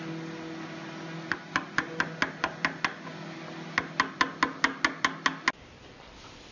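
Claw hammer tapping a chisel to pare wood on a wooden mast: two quick runs of sharp taps, about five a second, over a steady low hum, then a cut to quieter room sound about five and a half seconds in.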